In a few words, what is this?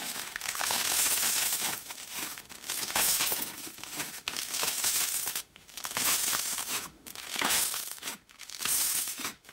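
slime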